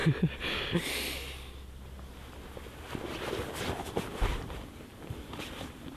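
Waders rustling and swishing as they are pulled up and adjusted around the waist, with shuffling and a soft thump a little past the middle.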